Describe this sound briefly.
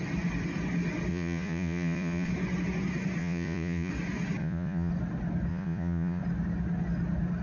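Freight train cars rolling past on the track.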